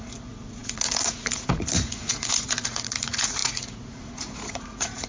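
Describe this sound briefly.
Foil booster pack wrapper of a Japanese Pokémon card pack crinkling and crackling as it is opened and handled.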